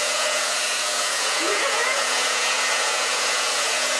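Handheld hair dryer (blow dryer) running steadily: a loud, constant rush of air over a steady motor hum.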